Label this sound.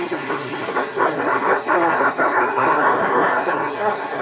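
trumpet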